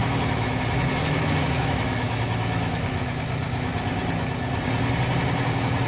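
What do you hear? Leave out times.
Scania L94UB city bus engine heard from inside the cabin.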